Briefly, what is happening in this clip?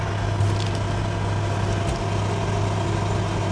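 Steady low machine hum at a constant pitch and level, from a running motor in the room or nearby.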